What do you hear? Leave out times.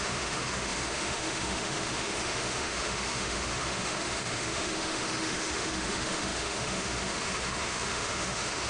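Steady whooshing machine noise with a low hum, unchanging throughout, with a few faint clicks of handling.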